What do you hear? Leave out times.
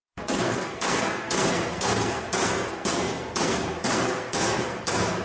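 A hammer striking the Kevlar/Duraflex hull of a Clipper 16-foot Prospector canoe in a hammer test.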